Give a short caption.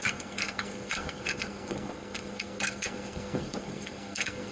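Irregular small metallic clicks and taps of a hand tool on the nut of the alternator's battery-positive terminal as it is tightened down.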